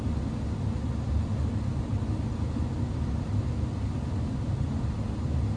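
Gas furnace's circulating blower fan running with a steady low rumble of moving air. It is running because the heat exchanger is still hot after the burner lit and the system was shut down.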